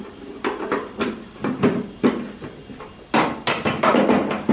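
The emptied plastic water tank of a home dehumidifier being handled and slid back into its housing: a run of short plastic clicks and knocks, the loudest about four seconds in.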